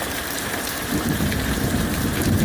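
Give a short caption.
Steady rain of a night thunderstorm falling.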